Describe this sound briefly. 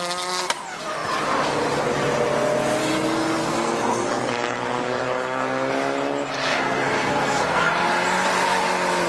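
Drift cars sliding through corners, engines revving up and down over and over with tyre squeal and skidding.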